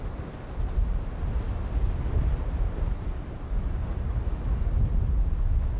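Wind buffeting the microphone in a steady, heavy rumble, over the rushing wash of waves and water in the inlet.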